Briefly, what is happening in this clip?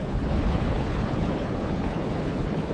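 Gusty wind buffeting the microphone, a steady low rumbling rush that swells and eases.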